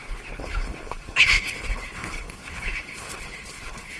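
A horse's hooves thudding on turf as it is ridden across a grass field, heard from the rider's head-mounted camera, with a steady hiss behind them. A short, loud rush of noise comes about one and a half seconds in.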